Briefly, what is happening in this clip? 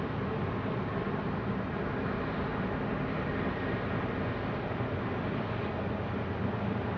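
Freight train rolling past: a steady, unbroken rumble of wheels on rail.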